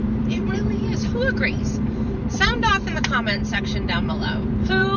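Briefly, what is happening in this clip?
Steady road and engine noise inside a moving car's cabin: a low drone.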